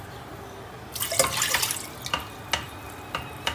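A glass of water poured into a stainless steel pot: a short splash about half a second in, then a few drips.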